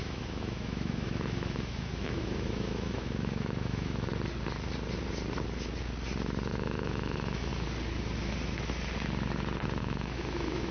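Domestic cat purring softly and steadily, the purr swelling and easing in blocks of about a second with its breaths, a little louder about six and a half seconds in.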